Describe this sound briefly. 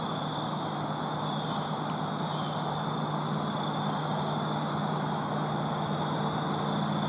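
Insects calling.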